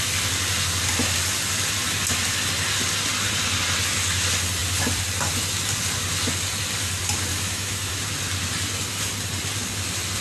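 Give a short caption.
Carrots, French beans and cabbage sizzling as they are stir-fried in a wok without water, with a spatula stirring and now and then clicking against the pan.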